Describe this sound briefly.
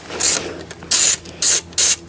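Hand ratchet wrench loosening a 10 mm bolt.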